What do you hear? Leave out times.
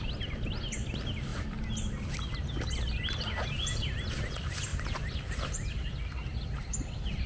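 Birds chirping repeatedly over a steady low rumble.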